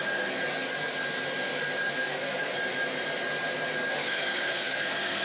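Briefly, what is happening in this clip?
Handheld electric hair dryer switched on.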